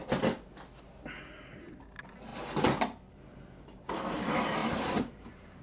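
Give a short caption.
Cardboard shipping box being slit open along its taped seam and handled.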